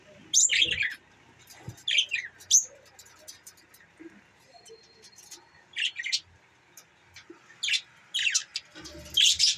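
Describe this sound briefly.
Budgerigars chirping.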